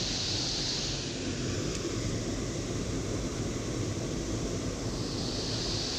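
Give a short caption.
Loud, steady rush of water pouring over a small concrete spillway into a drain channel.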